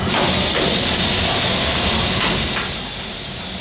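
Aerosol cooling-spray can releasing its flammable propellant gas in a steady hiss. It eases off about three seconds in.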